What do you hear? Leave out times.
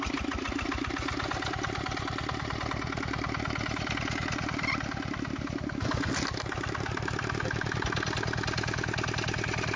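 Single-cylinder diesel engine of a Dongfeng walking hand tractor running steadily, with a fast, even chug of firing pulses.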